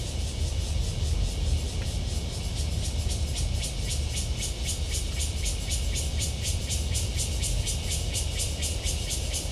In the woods, Cicadas sound, Birdsong sound, The weather is very hot
Zoom H2n MS+XY
Hualien County, Taiwan, 27 August 2014